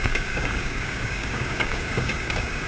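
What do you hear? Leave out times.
Log flume boat riding up the conveyor lift hill: a steady mechanical rumble and rattle, with scattered sharp clicks.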